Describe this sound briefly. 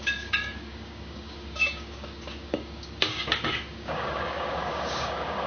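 Metal bowls clinking and knocking against a steel mixer bowl as ingredients are tipped in.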